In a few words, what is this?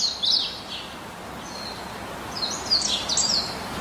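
bird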